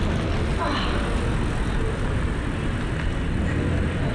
Berlin: Vermessungspunkt Friedelstraße / Maybachufer - Klangvermessung Kreuzkölln ::: 23.07.2013 ::: 01:52